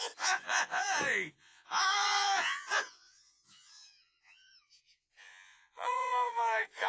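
A man laughing helplessly: a fast run of short laughing bursts, then long, high drawn-out wailing laugh cries about two seconds in and again near the end, with a quieter gasping pause between.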